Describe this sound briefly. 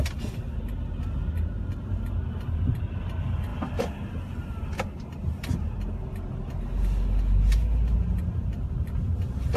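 Steady road and engine rumble heard from inside a car driving on wet city streets.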